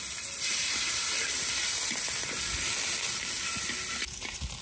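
Pieces of chicken fat sizzling in a hot pan as they are rendered down for their oil. The sizzle swells about half a second in and drops back sharply after a single click a little after four seconds.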